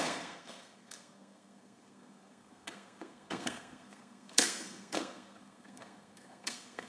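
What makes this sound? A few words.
door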